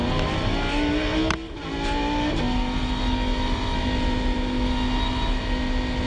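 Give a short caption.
Lamborghini Huracán's V10 heard from inside the cabin under hard acceleration on track.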